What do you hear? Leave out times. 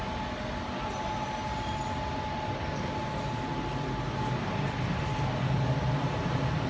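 Interior of a Sydney Trains Tangara electric train carriage: steady rumble of the car running, with a steady whine held for most of the time.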